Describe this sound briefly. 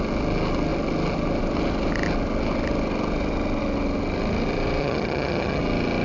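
Live-steam model marine engine running fast and steady on about 20 psi of boiler steam, a dense mechanical patter.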